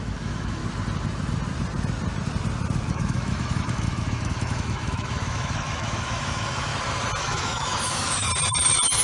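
Vehicles in a slow procession driving past: a steady low engine rumble, strongest about three seconds in as an open roadster passes. Near the end a fire engine goes by, the sound grows louder and a high whine rises over the engines.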